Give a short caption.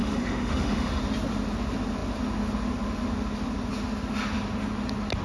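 Oslo Metro MX3000 train coming to a halt at a station platform and standing, heard from inside the carriage: a steady electrical hum over a low rumble.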